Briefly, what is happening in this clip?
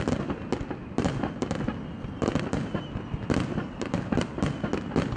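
Fireworks display.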